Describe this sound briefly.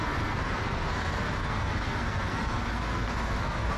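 Steady road traffic on a wet city avenue in the rain: a continuous hiss of tyres on wet road over the running of passing cars' engines.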